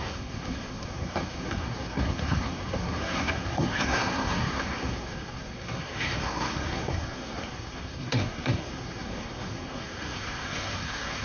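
A spatula stirring and scraping a thick chicken and lentil mixture in a stainless steel saucepan, with scattered knocks of the spatula on the pan, two sharper ones about eight and a half seconds in, over a steady low rumble. The mixture is cooking down on full heat to dry out its water.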